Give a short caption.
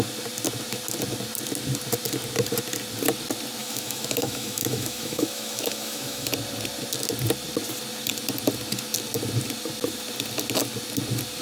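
LEGO-compatible plastic bricks and plates being pressed together by hand: irregular sharp clicks and snaps as studs seat, with quieter handling noise in between.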